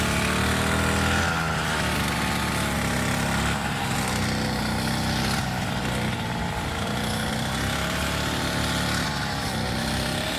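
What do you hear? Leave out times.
A small petrol engine of a garden power tool runs steadily throughout, its pitch wavering slightly up and down.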